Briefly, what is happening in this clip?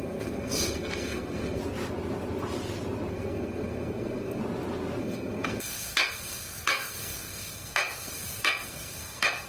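Hand-held electric drill boring into a wooden knife handle.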